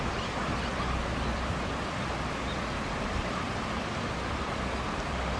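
Steady riverside ambience: an even rush with a low rumble underneath.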